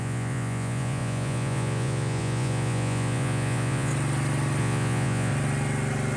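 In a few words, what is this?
hydraulic breaker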